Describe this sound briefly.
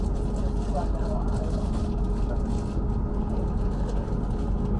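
Interior of a Class 444 Desiro electric multiple unit running along the line: a steady low rumble of wheels on rail, with a steady hum from the train's traction equipment.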